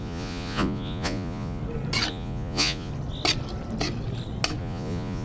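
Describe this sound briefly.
Metal ladle stirring raw basmati rice in broth in a large aluminium pot, scraping and clinking against the pot's side in a series of sharp strokes.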